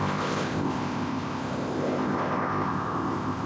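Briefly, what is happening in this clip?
Road traffic noise rising and falling as vehicles pass.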